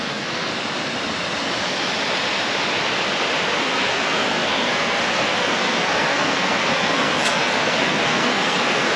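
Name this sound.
waterfall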